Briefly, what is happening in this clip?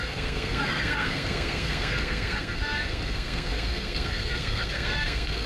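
Motorcycle engine running under way, with steady road and wind rush on the rider's microphone. A few groups of brief high chirps come and go.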